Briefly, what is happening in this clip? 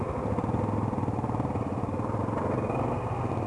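Motorcycle engine running steadily under way, heard from on the bike, with road noise.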